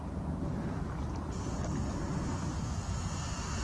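Nikon P900 zoom motor, heard through the camera's own microphone as a faint high whine that starts about one and a half seconds in, with a single click just after, over a steady low rumble.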